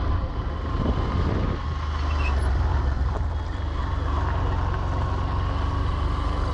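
Motorcycle running along a dirt track, with a steady low rumble of wind on the camera microphone over the engine.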